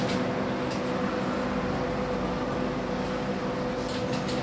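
A steady mechanical hum with a constant low drone, its machine unnamed, and a few soft rustles and clicks as a paper towel is wiped over a raw rack of pork ribs at the start and set down near the end.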